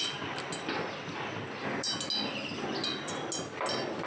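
Several light metallic clinks, each ringing briefly and high, spaced irregularly over a faint steady hiss, from stainless-steel kitchenware at a gas stove.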